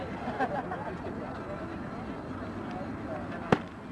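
Voices chattering around a softball field, then one sharp crack about three-quarters of the way through, the loudest sound here: a bat hitting the softball.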